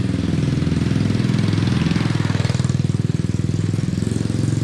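Motorcycle engine running close by with a rapid, even pulse, a little louder about two seconds in.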